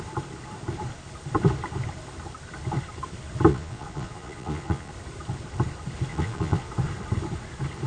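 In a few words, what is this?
water lapping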